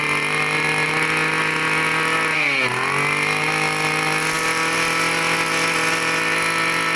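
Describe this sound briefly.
Echo 23cc two-stroke brush cutter engine revved up to full throttle and held there.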